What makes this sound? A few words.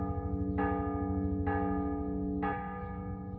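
church bell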